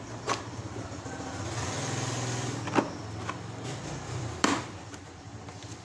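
Several sharp plastic knocks and clicks as an old electric fan's hard plastic neck tube and push-button switch housing are handled and fitted together. Under them runs a steady low hum that swells about halfway through.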